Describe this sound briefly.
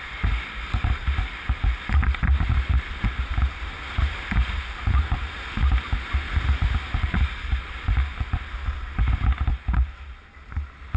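Skis running and carving on groomed snow, a rough irregular scraping hiss, with wind buffeting the microphone as a heavy low rumble.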